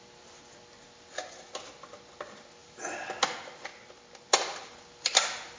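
Scattered clicks and rustles of a wiring harness connector being handled and plugged into a VW Passat's transmission control module, with a few sharper clicks in the second half.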